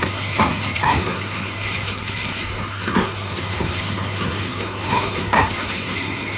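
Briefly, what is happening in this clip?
Angel twin-gear juicer running with a steady low hum while pear pieces are pressed into it with a wooden plunger, giving irregular sharp cracks and crunches as the gears crush the fruit.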